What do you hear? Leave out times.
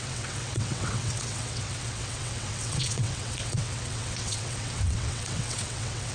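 Baby sulcata tortoises biting and tearing leafy greens: faint, scattered crisp clicks and crunches, about a dozen at irregular intervals, over a faint steady low hum.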